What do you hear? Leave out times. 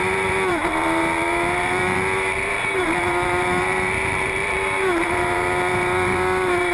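2009 Honda CBR1000RR superbike's inline-four engine at racing speed, heard from on board.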